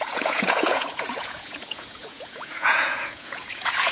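A hooked small carp thrashing and splashing at the water's surface close to the bank as it is drawn to the landing net. The splashes come in a burst at the start and again near the end, with a short hiss about three seconds in.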